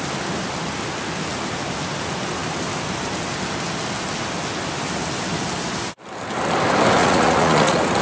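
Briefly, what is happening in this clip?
Heavy rain falling steadily, a dense even hiss of drops on the ground and the layout.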